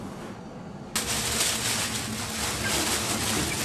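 Rice-milling machine running with a loud, steady, hiss-like grinding noise that starts suddenly about a second in.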